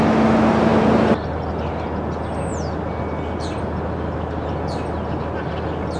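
Steady outdoor noise with a low steady hum cuts off abruptly about a second in. It leaves a quieter background rumble with short, high bird chirps about once a second, one of them a quick falling note.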